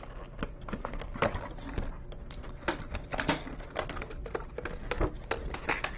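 Plastic packaging crinkling and crackling in the hands as a boxed figure-and-glass set is unpacked, with many irregular clicks.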